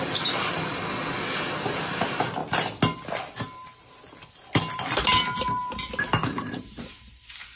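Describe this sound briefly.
Metal hand tools clinking and tapping in quick clusters of sharp clicks.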